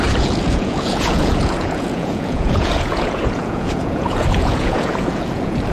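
Shallow water sloshing and lapping close to the microphone, with irregular splashy surges every second or two, over a low rumble of wind on the microphone.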